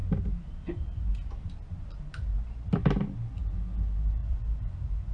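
Small clicks and taps of hands handling adhesive tape and a tablet screen on a workbench, over a steady low rumble. About two and a half seconds in comes a single short, louder rasp.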